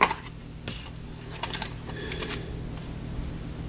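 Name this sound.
handling noise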